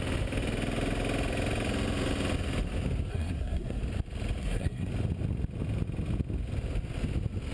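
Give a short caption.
Motorcycle engine running while riding, heard up close from a camera mounted on the bike, over a steady low rumble. Its pitch rises and falls a few times as the throttle is worked.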